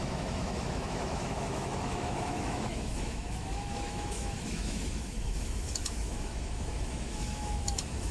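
Passenger train running along the line, heard from inside the coach by the doors: a loud, steady rumble of wheels and rails, with a few sharp clicks in the second half.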